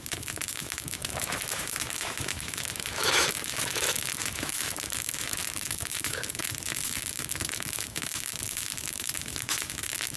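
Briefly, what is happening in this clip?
Small wood campfire crackling, with frequent sharp pops and snaps throughout.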